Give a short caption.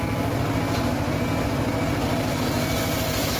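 Engine-driven homemade table circular saw running steadily while a sengon log is pushed lengthwise through the blade, the engine drone under the noise of the blade ripping the wood. The high cutting noise eases off and comes back a couple of times as the log is fed.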